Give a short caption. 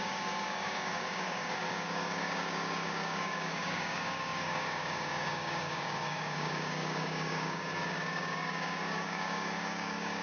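Sport motorcycle engine running at road speed, heard from on the bike, its note rising and falling gently through the bends.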